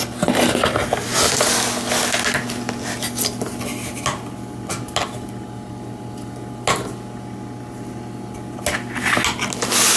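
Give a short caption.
Handling noise from a homemade wire-embedding bar and a charger's clip lead on a wooden frame: scattered sharp clicks and taps with several short scraping or crackling bursts.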